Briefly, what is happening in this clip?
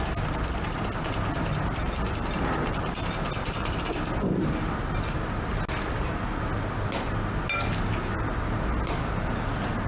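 Hand-operated stainless steel flour sifter, its mechanism ratcheting as it sifts flour and cocoa into a bowl.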